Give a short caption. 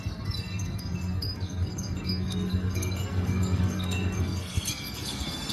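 Dozens of Japanese furin wind bells tinkling in the breeze, a dense, continuous wash of overlapping high, light rings.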